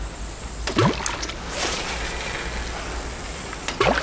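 A spinning rod and reel fished with a spoon: a high, steady hiss of line and reel lasting about two seconds in the middle. A short sound comes about a second in and another near the end.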